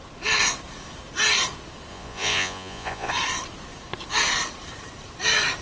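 A man panting hard, out of breath after a fast swim: six heavy gasping breaths about a second apart, with a few faint clicks in the middle.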